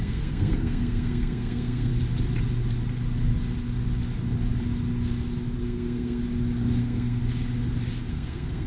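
Steady low rumble with a constant low droning hum, like machinery or ventilation running in a large hall, with a few faint clicks and scuffs over it.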